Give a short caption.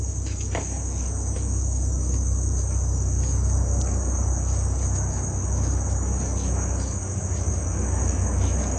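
Steady, high-pitched chorus of crickets trilling.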